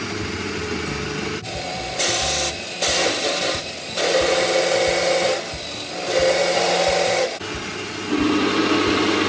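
Bosch PBD 40 bench drill press running, its hole saw cutting into a board in about five stretches of a second or so, with short pauses between where only the motor hum remains.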